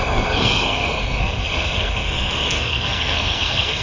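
Small campfire of soaking-wet sticks burning with a steady hiss, as the wet wood steams in the flames, and a couple of faint pops.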